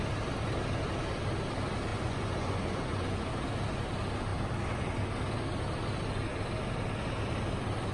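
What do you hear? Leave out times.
A helicopter in flight, heard from inside the cabin: steady, loud engine and rotor noise with a strong low hum underneath.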